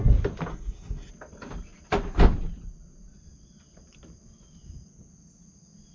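A door handle clicking and a door opening and knocking shut, with the loudest knocks about two and a half seconds in. Then a steady high drone of insects.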